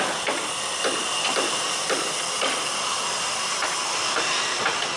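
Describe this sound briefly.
Boatyard work noise during a slipway launch.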